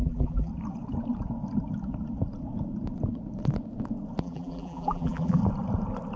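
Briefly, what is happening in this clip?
River water heard underwater: a steady low, muffled rumble with scattered small clicks and ticks.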